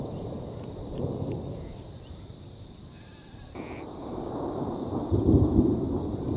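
Distant thunder rolling twice: one rumble starts suddenly and fades over about three seconds, and a second begins about three and a half seconds in and swells before dying away. It comes from lightning up in the storm's core rather than ground strikes.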